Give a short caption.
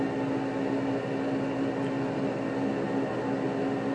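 Steady room tone: a constant low hum with a faint hiss, unchanging throughout.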